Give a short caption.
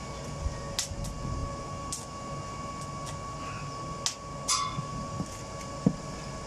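Arc welding machine humming steadily with no arc struck, with about six light, sharp metallic clicks and taps as the steel grille and electrode holder are handled.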